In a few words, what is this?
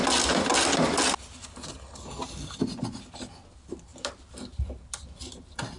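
ratchet wrench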